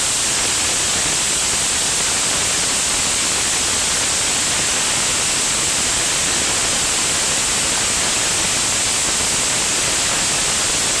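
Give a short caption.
Slipstream rushing over a camera mounted under a small plane's wing in flight: a loud, even hiss that never changes.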